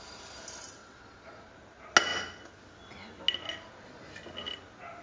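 Dry red lentils pouring from a small glass into a steel pot with a rushing hiss. About two seconds in comes one sharp clink, then several lighter glassy clinks as the glass scoops more lentils from a glass jar.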